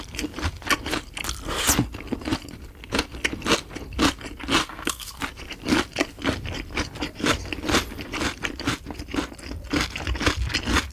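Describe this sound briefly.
Close-miked chewing of crispy fried food: a dense, steady run of crunches.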